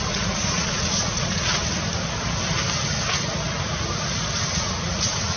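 Steady outdoor background noise with a low rumble, like wind on the microphone or distant traffic, and a few faint clicks.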